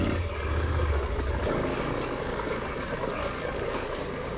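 KTM dual-sport motorcycle engine running while riding a dirt trail. A deep low rumble drops away about one and a half seconds in, and the engine keeps running more quietly after that.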